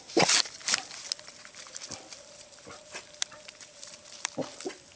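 Pet pig grunting in a series of short grunts, the loudest in the first second and another pair near the end.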